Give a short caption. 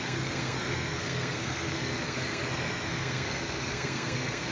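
ATR 72 turboprop engines and propellers running with a steady drone.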